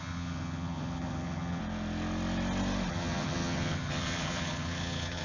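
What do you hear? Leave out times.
ATV engines revving and running as the quads ride through snow.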